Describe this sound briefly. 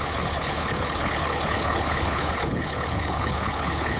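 Heavy truck engine running steadily: a low hum under a loud, even rushing noise.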